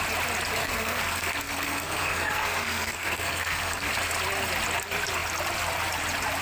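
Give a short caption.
Water trickling and splashing steadily as it falls from the outlets of stacked plastic tubs into the tubs below, in a flow-through silk worm (tubifex) culture rack.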